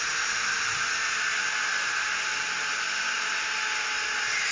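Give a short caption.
Electric drill running steadily as it bores into the body panel of a horsebox, a continuous motor whine and bit noise.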